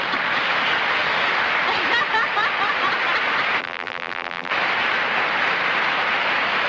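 Studio audience applauding steadily, with a few voices laughing through it.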